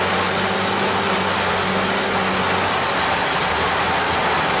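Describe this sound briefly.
Heavy truck running at a work site.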